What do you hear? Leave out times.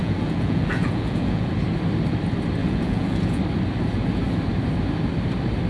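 Steady, loud cabin noise inside an Airbus A320 descending on approach: the low rumble of the engines and rushing airflow, unchanging throughout. A few faint clicks sound over it.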